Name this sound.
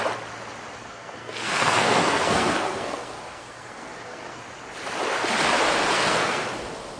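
ocean waves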